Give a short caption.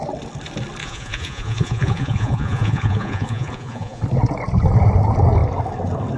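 Water noise picked up by an underwater camera.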